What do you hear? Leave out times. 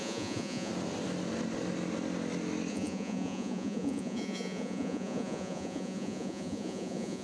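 A motor vehicle engine running steadily close by, its pitch drifting slowly.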